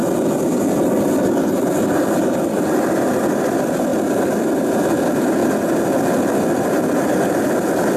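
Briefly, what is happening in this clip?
Homemade gas-fired furnace built from a spin-dryer casing, with a washer-dryer blower feeding its burner, running flat out: a steady, loud rushing of burner flame and fan while it heats brass.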